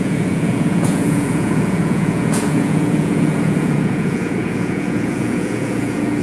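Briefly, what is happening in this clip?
Automatic car wash machinery running with water spraying: a steady hum and hiss.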